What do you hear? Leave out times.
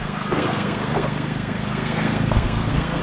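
Shallow lake water sloshing and splashing around a wading angler's legs, with wind on the microphone.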